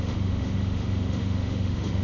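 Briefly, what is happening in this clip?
An engine running steadily at a constant speed.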